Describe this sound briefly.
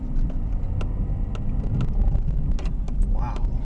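Car engine and tyre rumble heard inside the cabin while driving slowly through fresh snow.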